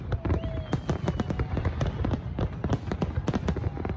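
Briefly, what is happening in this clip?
Fireworks display in full barrage.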